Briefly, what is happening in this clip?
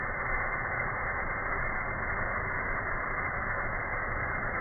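A flamethrower running with a loud, steady rush of flame.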